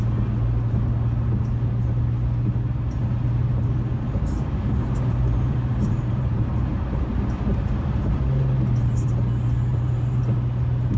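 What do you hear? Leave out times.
Car engine drone and tyre road noise heard from inside the cabin while cruising at highway speed.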